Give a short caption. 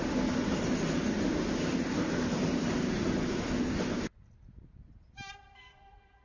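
Passenger and freight trains on an electrified Portuguese line passing, with the drivers sounding the horn in greeting.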